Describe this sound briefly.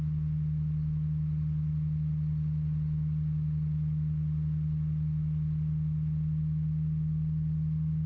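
Engine and pusher propeller of a two-seat weight-shift trike microlight running steadily in flight, holding one unchanging pitch throughout.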